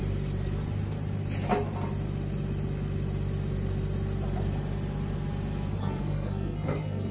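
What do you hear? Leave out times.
JCB 8030 ZTS mini excavator's diesel engine running steadily while the boom, arm and bucket are worked, with a few short sharp knocks.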